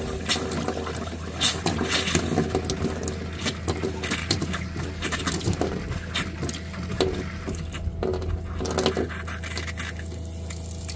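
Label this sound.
water tap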